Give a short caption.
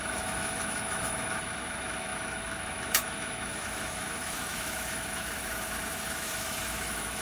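Wood lathe running at a steady speed, a constant motor hum and whine with several steady tones.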